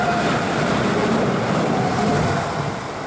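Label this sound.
train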